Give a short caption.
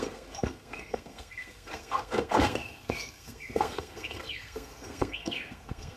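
A northern mockingbird singing a run of short, varied chirping phrases, under the rustle and scrape of cardboard boxes being handled.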